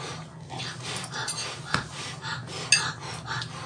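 A person eating noodles, chewing and breathing through the nose in a quick rhythm of about two or three sounds a second, with two sharp clicks about two and three seconds in. A steady low hum runs underneath.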